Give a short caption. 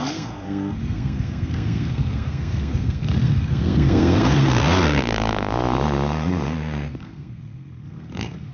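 Off-road dirt bike engines racing past one after another, each revving up loud as it nears and fading as it pulls away.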